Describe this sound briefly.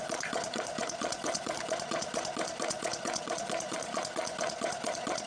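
Self-built model flame-eater (flame-licker hot-air engine) running steadily, its valve drawing the burner flame into the cylinder at every stroke. It makes a fast, even knocking rhythm, almost like a small diesel, with a steady tone underneath.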